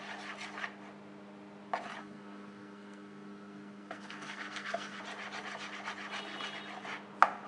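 Wire balloon whisk beating a flour-and-water batter in a plastic bowl: a quick run of scraping strokes, a pause, then a second run that ends in a sharp tap. A steady low hum lies underneath.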